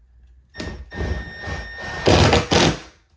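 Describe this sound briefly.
Cordless drill/driver driving a pocket-hole screw through a bracket into wood, with a steady motor whine, loudest as the screw pulls tight.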